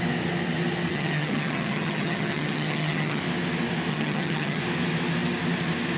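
A steady mechanical hum: a low drone of several even tones over a faint hiss, unchanging throughout.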